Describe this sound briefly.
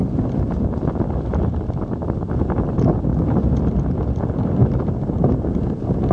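Wind buffeting the microphone of a pole-mounted camera: a steady rumble with scattered small clicks and knocks.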